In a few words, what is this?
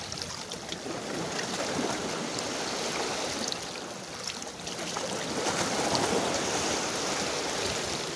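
sea waves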